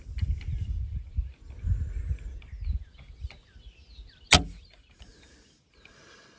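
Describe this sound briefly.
A trigger pull gauge drawing on the PSA JAKL's mil-spec trigger, with low rumble and light handling noise.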